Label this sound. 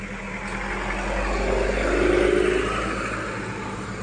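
vehicle engine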